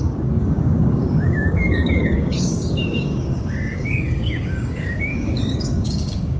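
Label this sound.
songbirds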